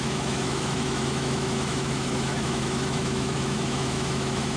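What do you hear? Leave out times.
Light helicopter in cruise flight, heard inside the cabin.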